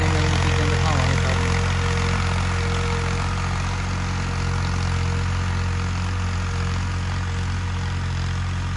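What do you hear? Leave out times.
New Holland 3630 tractor's diesel engine running steadily under load as it pulls a disc harrow through stubble, slowly fading as the tractor moves off.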